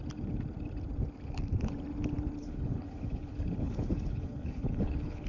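Wind buffeting the microphone in an uneven low rumble over the steady hum of a small boat's idling motor, with scattered small clicks as a hooked fish is handled with fish-gripping pliers.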